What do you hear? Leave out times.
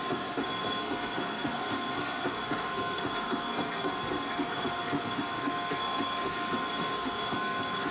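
Ultimaker 3D printer running a print, its stepper motors whining in steady tones over a fast, busy rhythm as the print head moves.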